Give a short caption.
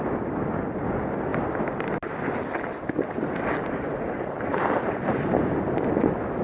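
Skis sliding over packed snow, mixed with wind rushing over a helmet-mounted camera's microphone.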